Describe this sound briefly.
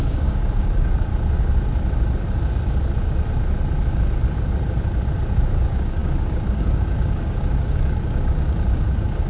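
Steady low rumble of a car on the move, heard from inside the cabin: engine and tyre noise while driving.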